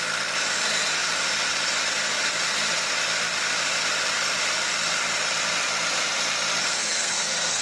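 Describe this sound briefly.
Motor-driven wood lathe running steadily while a hand-held chisel cuts a spinning wooden spindle: a continuous, even hiss of cutting over the machine's hum.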